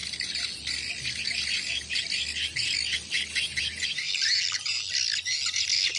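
Swiftlets chirping and twittering in a dense, continuous chorus, with a fast, even, high ticking above it that drops out briefly a little past the middle.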